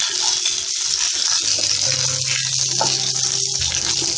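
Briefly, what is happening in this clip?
Sliced onions sizzling in hot oil in a kadai, stirred with a wooden spatula that scrapes and clicks against the pan now and then. The onions are being fried just to cook off their rawness, not to brown.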